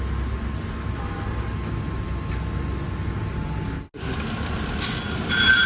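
Low steady workshop rumble, then, in a second clip, a belt-driven grinding wheel spinning. In the last second a steel strip is pressed against it, setting off a loud, steady, high grinding whine.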